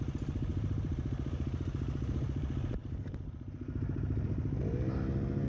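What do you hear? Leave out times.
KTM enduro dirt bike's engine running at low revs close to the microphone, its pitch rising and falling in steps with the throttle as the bike crawls over rock.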